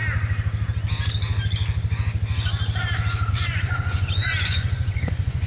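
Birds chirping and calling with many short, quick chirps and whistled notes, over a steady low pulsing hum.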